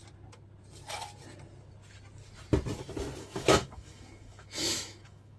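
Handling noises from the large one-piece plastic deck moulding of a model kit being lifted off a cutting mat and moved: a soft rub about a second in, then two knocks of hard plastic, the second one the loudest, and a brief rustle near the end.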